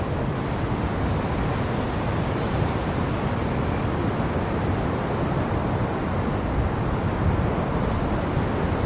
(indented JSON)
{
  "title": "Scarborough, UK - Autumn, St Mary's Church, Scarborough, UK",
  "date": "2012-10-13 06:20:00",
  "description": "Binaural field recording of St Mary's Church. A windy day.",
  "latitude": "54.29",
  "longitude": "-0.39",
  "altitude": "56",
  "timezone": "Europe/London"
}